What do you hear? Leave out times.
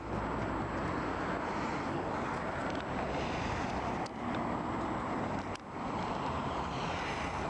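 Engine and road noise heard from inside a moving vehicle, the engine pitch rising and falling as it speeds up and slows down, with a few sharp knocks from bumps.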